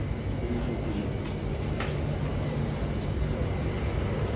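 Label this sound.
ambient noise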